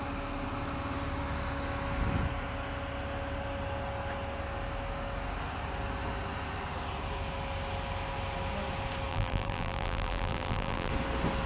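Off-road vehicle engine running at low speed while crawling rock ledges: a steady hum with a low rumble. A brief low thump comes about two seconds in, and the rumble grows a little louder near the end, with a few small knocks.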